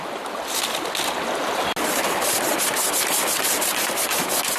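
Split bamboo strips scraping, rustling and clicking against each other as they are handled and woven into a mat. A few separate sharp clicks come first, then about two seconds in the scraping and clicking turn dense and continuous.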